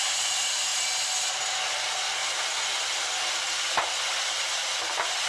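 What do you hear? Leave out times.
Sawmill band saw running and cutting lengthwise through a log.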